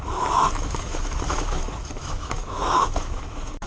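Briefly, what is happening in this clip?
Mountain-bike descent on rough forest singletrack heard from a helmet camera: constant wind and tyre-on-trail rumble.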